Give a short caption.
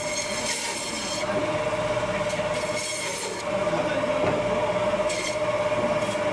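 Electric meat band saw running with a steady whine.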